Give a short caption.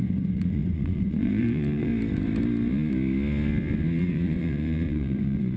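Motocross dirt bike engine revving hard, its pitch rising and falling over and over as the throttle opens and closes, heard up close from a camera on the bike.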